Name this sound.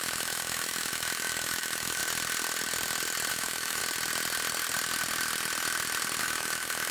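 impact wrench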